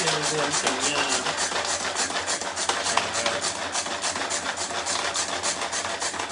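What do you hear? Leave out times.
Pull-string manual food chopper being yanked again and again to mince garlic cloves, its blades spinning with a rapid run of clicks and a whirring rasp.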